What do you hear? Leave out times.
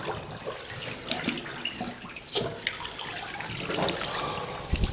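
Water splashing and dripping in a bathtub around a person's legs as they shift in it, with irregular small splashes throughout.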